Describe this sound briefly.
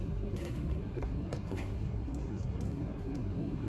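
Electrolux T5550 commercial tumble dryer running: a steady motor and fan hum with the drum turning a load of bed linen. A few light clicks sound now and then.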